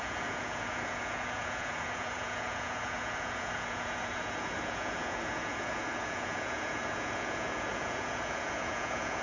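Bosch heat gun running steadily, blowing hot air in an even hiss with a faint high whine.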